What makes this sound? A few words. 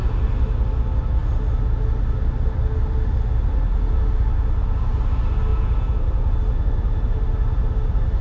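freight train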